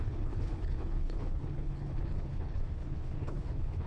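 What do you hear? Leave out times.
Heavy truck's diesel engine running under way, heard from inside the cab as a steady low drone.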